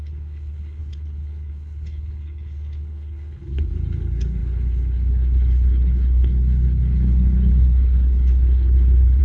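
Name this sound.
boat engine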